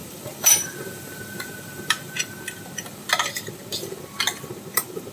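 A spoon clicking against a bowl and the rim of a pan as ground paste is spooned into cooked cauliflower: a few sharp, separate clinks, the first the loudest.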